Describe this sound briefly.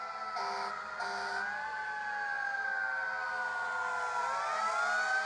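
Several fire engine and ambulance sirens wailing at once, their rising and falling pitches overlapping, over the low rumble of the trucks' engines.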